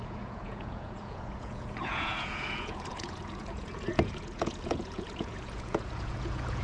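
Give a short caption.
Watersnake T24 electric trolling motor running, with a steady low hum under water rushing and gurgling past the kayak's hull.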